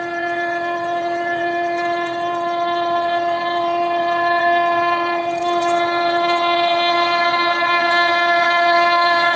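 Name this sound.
train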